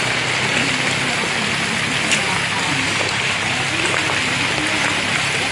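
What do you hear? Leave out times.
Light rain falling steadily, an even hiss with a few drop ticks, under faint distant voices.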